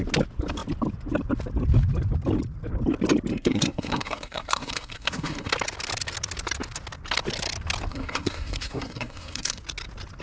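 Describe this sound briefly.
Irregular metal clinks, knocks and scrapes as bolts are fitted and tightened by hand to fix an outboard motor to its transom lift bracket.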